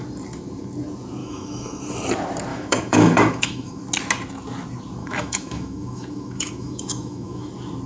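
Close-miked eating sounds: a sip from a mug, then a loud thud about three seconds in as the mug is set back down on the table, followed by chewing and scattered light clicks of a metal fork against a plate.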